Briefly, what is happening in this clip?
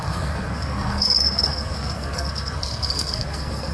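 Insects buzzing steadily at a high pitch, over a low rumble of road traffic.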